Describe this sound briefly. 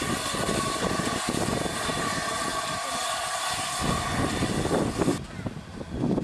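GWR steam locomotive moving off slowly.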